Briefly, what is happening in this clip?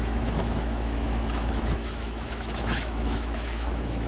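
Steady hum and rushing air of running refrigeration rack condenser fans, with heavy wind rumble on the microphone.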